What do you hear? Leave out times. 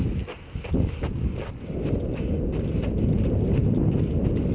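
Wind buffeting an action camera's microphone in paraglider flight, a deep rumble that gusts up and down.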